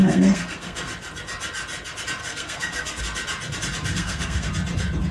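Pastel pencil scratching over Pastelmat drawing paper in quick, even, short strokes, several a second, faint.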